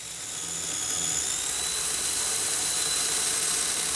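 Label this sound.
chainsaw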